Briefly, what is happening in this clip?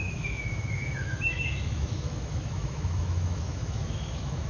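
Outdoor ambience.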